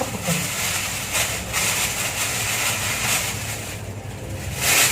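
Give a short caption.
Thin plastic bags and disposable plastic gloves rustling and crinkling as vegetables are handled and taken out, over a low steady hum.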